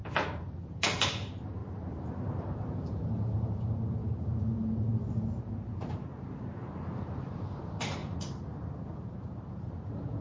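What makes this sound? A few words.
plastic clips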